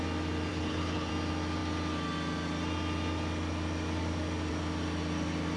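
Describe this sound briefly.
Kubota BX23S subcompact tractor's three-cylinder diesel engine running steadily while its backhoe boom is worked.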